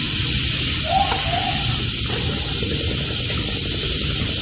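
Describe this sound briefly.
A large bath bomb fizzing and dissolving in a tub of water: a steady, even hiss.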